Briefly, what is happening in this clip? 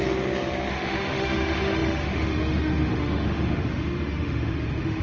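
Sportbikes at high revs passing along a race circuit's straight.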